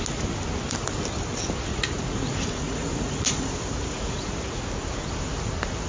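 Small wood fire of feather sticks and split kindling crackling, with a sharp pop every second or so, the loudest about three seconds in.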